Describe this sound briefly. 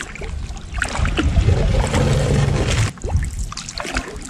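Water sloshing and trickling around a wooden boat being paddled, with scattered knocks and clicks throughout.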